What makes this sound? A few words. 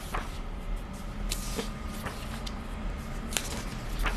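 book pages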